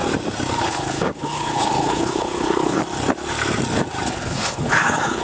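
Honda CRF100F dirt bike's small air-cooled four-stroke single running at low speed over rough rocky ground, the throttle opening and closing so the engine note rises and falls, with a few brief dips about a second in and around three seconds in.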